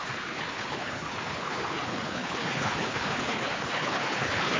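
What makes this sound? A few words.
moving boat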